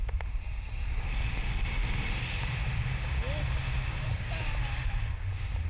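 Airflow buffeting the microphone of a camera held out in flight under a tandem paraglider: a steady low rumble with a rushing hiss that swells about half a second in and eases near the end.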